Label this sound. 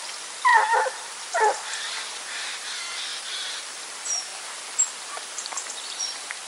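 dog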